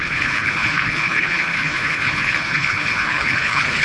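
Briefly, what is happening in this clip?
Wind rushing over the microphone of a bike-mounted camera, with tyre noise on tarmac, on a road bike riding at about 20–25 mph: a steady rushing hiss.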